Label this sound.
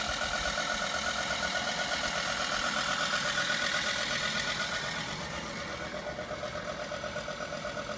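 lawn mower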